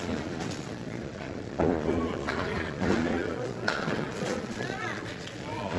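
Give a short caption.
Busy bowling alley din: balls rolling on wooden lanes, with scattered sharp knocks of balls and pins and a steady low hum. People's voices, some high-pitched, carry on throughout.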